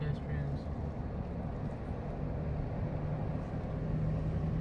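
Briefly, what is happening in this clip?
Steady road and tyre noise with a constant low hum from a car driving at speed, heard from inside the cabin.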